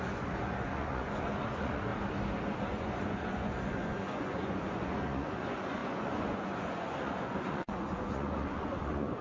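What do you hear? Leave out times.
Steady motorway traffic noise with vehicle engines running, a continuous hum with no sudden events.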